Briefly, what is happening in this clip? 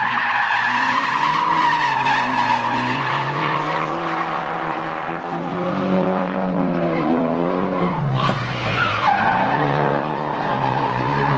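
Drift cars, a Nissan 350Z and a Nissan Silvia S14, sliding on the throttle: engines revving up and falling back over and over, with tyres squealing almost without a break.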